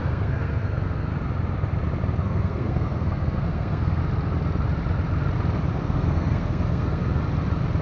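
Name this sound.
motorcycle engine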